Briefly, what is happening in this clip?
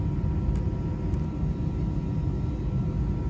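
Airbus A320 cabin noise heard from the front row.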